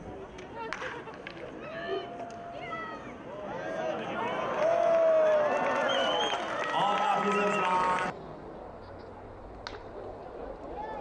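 Scattered voices and chatter of spectators and players at a baseball field. They grow louder in the middle and cut off abruptly about eight and a half seconds in. There is a sharp knock about half a second in, and a sharp crack near the end as a bat hits a ground ball.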